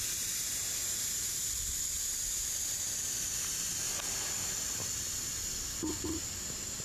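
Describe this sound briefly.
Compressed air hissing out of the rubber bladder of a reverse osmosis storage tank as it is pressed down and deflated. The hiss is steady and high-pitched.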